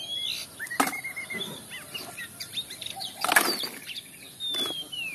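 Birds chirping: a short rising note, a quick run of repeated notes, and a long falling whistle near the end. Two sharp clacks of hard plastic toy vehicles being handled and dropped into a basket, one about a second in and one midway.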